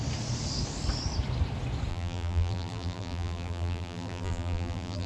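Steady rain falling, with a songbird giving one high call lasting about a second near the start and a few short faint chirps later on.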